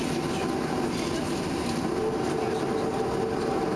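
Cabin noise of a Boeing 737-300 taxiing, heard from inside: a steady low rumble of the rolling airliner and its engines at taxi thrust, with a few faint steady tones over it.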